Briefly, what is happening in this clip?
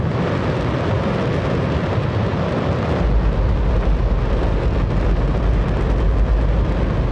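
Space Shuttle main engine, burning hydrogen and oxygen, test-firing on a static test stand: a loud, continuous roar.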